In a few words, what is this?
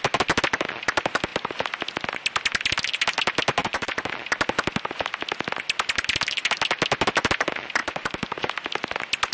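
bat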